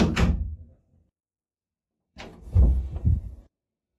Sound effects > Objects / House appliances
Opening and Closing Door Sounds
Opening, Closing, Door